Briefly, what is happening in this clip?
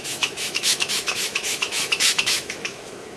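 Pump bottle of Milani Make It Last setting spray spritzed over and over in quick succession.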